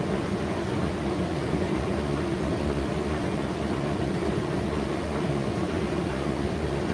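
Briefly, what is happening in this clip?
Indesit IDC8T3 condenser tumble dryer running.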